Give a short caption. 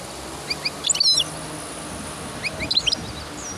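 Wild-caught European goldfinch singing in a cage: rapid, liquid twittering in bursts.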